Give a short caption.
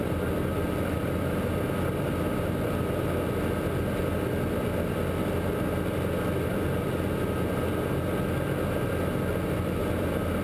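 Guimbal Cabri G2 helicopter's four-cylinder piston engine and rotors running, a steady, even drone with a fast flutter, as in cruising flight.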